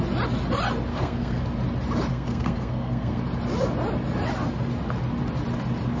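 Zipper on a fabric backpack being pulled open in several short rasping runs, with the bag's fabric rustling as it is handled, over a steady low hum.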